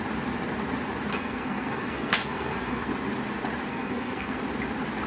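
Steady room hum and hiss with a single sharp click about two seconds in.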